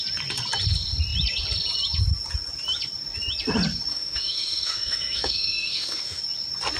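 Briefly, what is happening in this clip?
Insects droning steadily on one high pitch.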